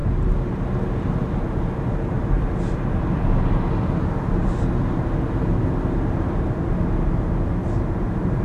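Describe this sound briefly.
Steady road noise of a car driving at highway speed, heard from inside the cabin: a dense low rumble of tyres and wind with a faint engine drone.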